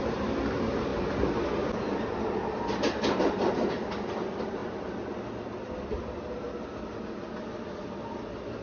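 Bombardier R143 subway car running on the track: steady noise of wheels and propulsion, with a quick run of clicks from wheels over rail joints about two and a half seconds in, a little quieter afterwards.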